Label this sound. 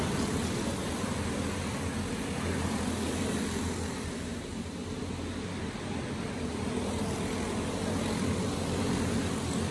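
go-kart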